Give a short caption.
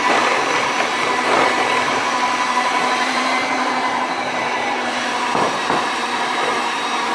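Electric hand mixer running steadily, its beaters working flour into a batter of beaten eggs and sugar in a plastic bowl.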